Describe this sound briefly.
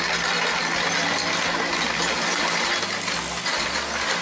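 Bicycle chains, sprockets and shafts of a pedal-driven three-propeller drive rattling and clicking continuously as it is pedalled, with the propellers spinning in the air.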